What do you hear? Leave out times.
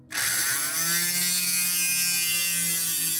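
Handheld rotary tool with a diamond tube drill bit grinding into a glass pane.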